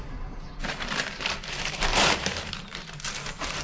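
Rustling and shuffling of clothing and objects being rummaged through by hand, in a search for a lost document; the rustling starts about a second in and is loudest a little past the middle.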